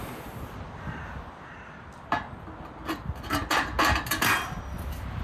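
Metal clinks and knocks of a samovar's chimney pipe being fitted onto its firebox: one click about one and a half seconds in, then a quick cluster of clanks a second later, the loudest near the end of the cluster.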